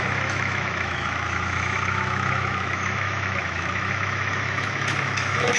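Komatsu forklift's engine running steadily as the forklift drives up to the truck bed. Near the end come a few sharp metallic clanks, as its forks meet the pallet.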